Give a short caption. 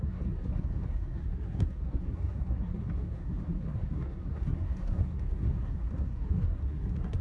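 Double-cab pickup truck driving over a rough stony dirt track, heard from inside the cab: a steady low rumble of engine and tyres with a constant scatter of small clicks and knocks as the tyres roll over loose stones.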